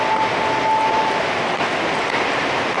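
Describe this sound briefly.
Steady rushing background noise.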